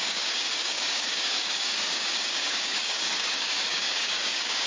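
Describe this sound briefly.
NLB Spin Jet, a 40,000 psi ultra-high-pressure rotating water jet, running steadily across the floor.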